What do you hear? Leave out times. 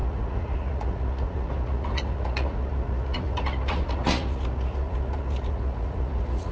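Heavy truck's diesel engine idling steadily, with a few sharp clanks over it.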